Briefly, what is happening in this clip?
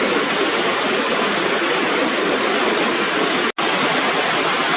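Small waterfall pouring over a raised rubber weir on an irrigation intake: a steady rushing of falling water, broken by three momentary dropouts in the sound.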